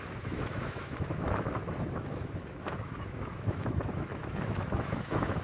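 Wind buffeting the microphone over the rushing of water along the hull of a Beneteau Cyclades 39 sailing heeled over. The hiss of the bow wave swells louder a couple of times.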